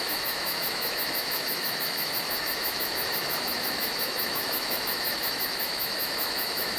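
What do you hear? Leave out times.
Crickets chirping steadily at night.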